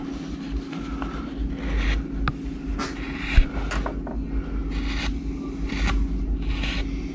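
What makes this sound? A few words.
carving gouge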